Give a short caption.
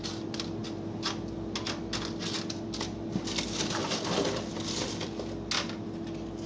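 Vanilla wafer cookies being set one at a time into a disposable aluminium foil pan: scattered light clicks and taps of wafers on the foil, over a steady low hum.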